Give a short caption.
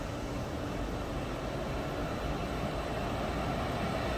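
KTX-EUM electric high-speed train pulling into a station platform.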